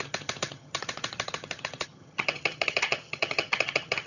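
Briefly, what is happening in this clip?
Rapid keystrokes on three mechanical keyboards in turn, a GMK67, a CIY Tester 68 and a GMMK Pro, each with its spacebar damped by a piece of car sound-deadening mat for a deeper thock.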